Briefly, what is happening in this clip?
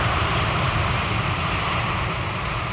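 Sea surf breaking on a rocky shore: a continuous rushing roar that swells and eases as each set of waves comes in.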